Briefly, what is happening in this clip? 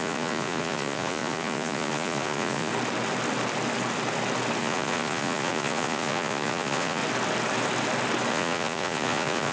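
Morels frying in butter in a frying pan, sizzling steadily.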